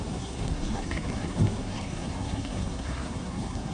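Water pouring and bubbling in a live-bait tank, over a steady low rumble, with a single thump about one and a half seconds in.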